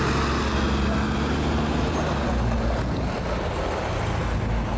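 Isuzu Erga Type-B non-step city bus's V8 diesel engine running steadily under load as the bus pulls past close by and drives off.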